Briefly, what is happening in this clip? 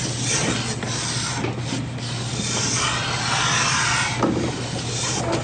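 Pencil scratching across thick drawing paper in long, continuous sketching strokes.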